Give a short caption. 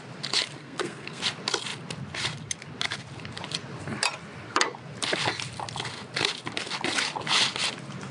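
Irregular crackling and crinkling clicks from a thin plastic food tray as raw peeled shrimp are dusted with starch powder and rubbed by hand.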